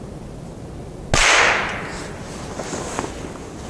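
A Korsar-1 firecracker exploding: one sharp bang about a second in, with a short echo dying away after it.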